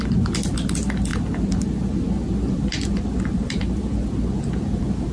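A piping bag squeezing whipped soap frosting: faint, scattered squishes and small crinkly clicks over a steady low hum.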